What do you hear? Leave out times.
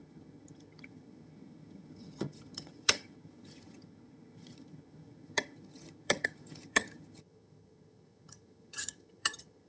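A metal spoon clinks sharply against a glass bowl several times while stirring a thick sauce.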